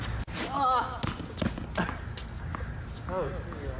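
Tennis ball impacts on an outdoor hard court: two sharp hits about a second apart, followed by lighter knocks, as the served ball is struck and bounces. Short vocal exclamations come in between.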